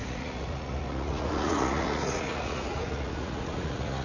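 Road traffic noise on a congested avenue: a low steady rumble of vehicles that swells briefly about two seconds in.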